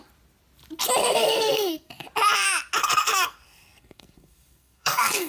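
A toddler girl laughing in several bursts.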